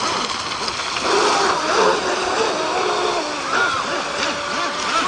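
Two radio-controlled speedboats running on open water, their motors whining up and down in pitch as they turn and throttle, with the splash and hiss of their wakes.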